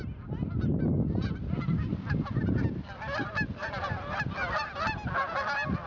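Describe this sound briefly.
A flock of Canada geese honking.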